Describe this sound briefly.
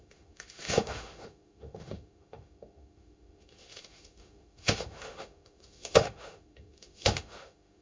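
Kitchen knife slicing green chili peppers on a cutting board: separate, unhurried cuts at irregular intervals.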